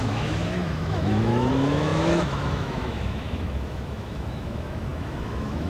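Honda police motorcycle engine revving up as the rider accelerates, its pitch rising twice. The throttle shuts off about two and a half seconds in, leaving a lower, steadier engine sound.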